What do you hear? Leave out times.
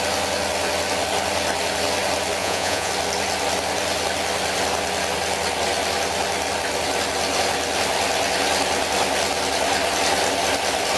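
Pontiac 400 V8 stroked to 461 cubic inches, with a Comp Cams hydraulic roller cam and a stock Quadrajet four-barrel carburettor, running steadily on an engine dyno.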